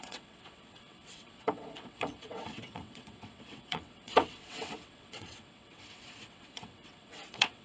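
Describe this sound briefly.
Hands handling craft materials on a tabletop: pressing and rubbing a sign onto a crochet-covered wreath and picking up a hot glue gun. This gives a scatter of irregular light knocks and taps with soft rubbing between them.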